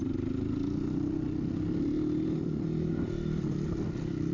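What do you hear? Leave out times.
Kawasaki KLX dirt bike's single-cylinder four-stroke engine running under constantly changing throttle, its pitch rising and falling as the rider works along a rough trail.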